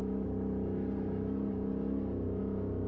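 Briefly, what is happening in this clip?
Can-Am Renegade XMR 1000 ATV's V-twin engine running at a steady throttle.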